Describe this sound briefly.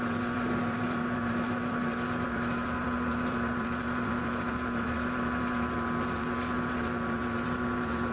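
Grizzly G0705 gear-head mill/drill running steadily during a milling pass, a constant hum and whine of motor and gears with a noisy hiss over it, while the table is fed by hand.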